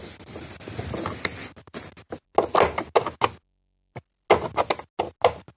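Scattered small clicks and taps of a Torx screwdriver bit being lined up with a screw in a robotic mower's plastic battery housing, with a brief gap near the middle.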